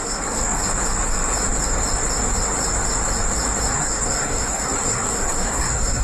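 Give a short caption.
Steady, high-pitched insect trilling, a continuous fast-pulsing drone.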